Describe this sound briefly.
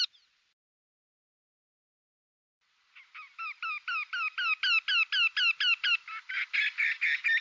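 Eurasian wryneck (Jynx torquilla) calling.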